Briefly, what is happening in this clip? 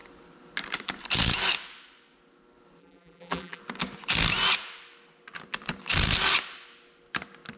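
Hand tools knocking and clanking on the cast-iron rear-end housing of an Oliver 1855 tractor.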